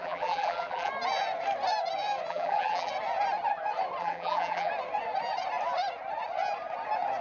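A large flock of swans calling all at once: a continuous chorus of many overlapping honking calls.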